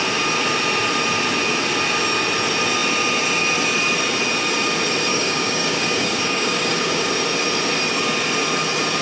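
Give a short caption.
Steady rushing ride noise of a moving Amtrak passenger train heard from inside the car, with a few faint steady whining tones over it.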